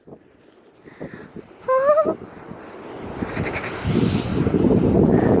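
A short, high shouted call about one and a half seconds in, then wind buffeting the microphone, a low rumble that grows louder toward the end with scattered knocks.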